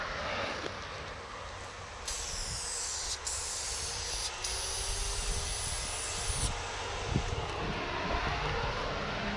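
Aerosol spray paint can hissing in several sharp-edged bursts, each a second or more, as lines are sprayed, over a continuous low rumble.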